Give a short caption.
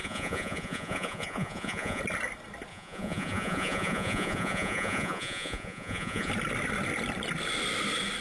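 A scuba diver breathing through a regulator underwater.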